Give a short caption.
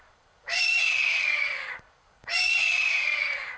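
Hawk screaming.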